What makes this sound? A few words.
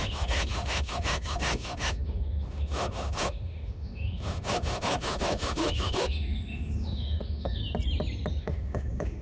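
hand saw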